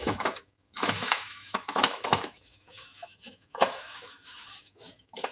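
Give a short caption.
A sheet of paper rustling and crinkling in several short bursts as hands fold and crease it.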